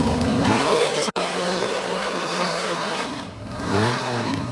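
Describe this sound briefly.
Mud-bog truck's engine revving hard as it churns through the mud pit: the revs climb, hold high, drop back and climb again.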